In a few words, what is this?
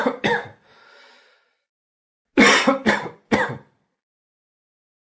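cough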